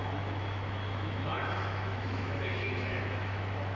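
Speech in short phrases that the recogniser did not transcribe, over a steady low hum and background hiss.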